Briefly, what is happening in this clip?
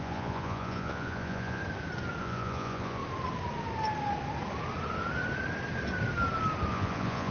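A siren wailing.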